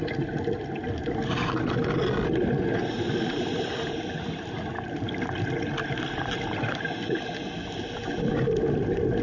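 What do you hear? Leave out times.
Underwater sound of a scuba diver breathing through a regulator.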